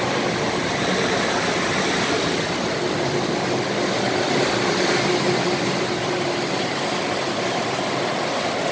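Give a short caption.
JR Central 211 series and 313 series electric multiple unit pulling out of the station. It stands with a steady hum.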